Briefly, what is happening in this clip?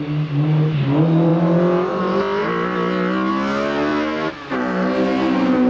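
Rally hatchback engines revving hard as the cars accelerate uphill one after another, the pitch climbing and dropping back at each gear change.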